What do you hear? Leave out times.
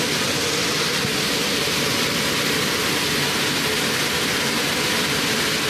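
FGD gypsum vacuum belt filter running: a loud, steady rushing hiss with a low machine hum beneath.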